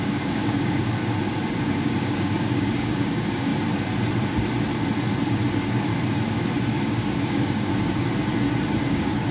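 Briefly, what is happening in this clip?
Steady machine hum that holds an even level throughout.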